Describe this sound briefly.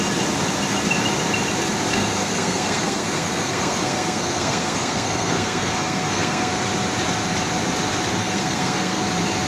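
High-speed twist gusset machine for plastic film tubing running steadily, its rollers and winder feeding the film tube through with a continuous mechanical rumble and a faint steady whine.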